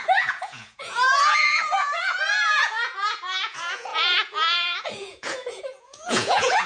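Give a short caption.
A woman and a young child laughing hard, in long high-pitched peals broken by quick repeated bursts.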